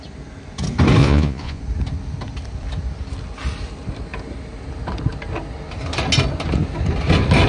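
Drink vending machine dispensing a plastic bottle: a loud thud about a second in as the bottle drops into the tray. From about six seconds in come clacks and rattles of the plastic retrieval flap as it is pushed open and the bottle is taken out, loudest near the end.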